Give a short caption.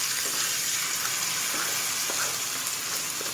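Hot coconut-oil tempering of fried coconut, mustard seeds, curry leaves and crushed chilli poured onto a wet tuber curry in a clay pot.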